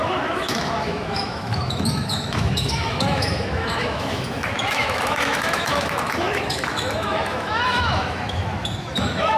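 Basketball bouncing repeatedly on a hardwood gym floor during play, mixed with scattered shouts and voices from players and spectators.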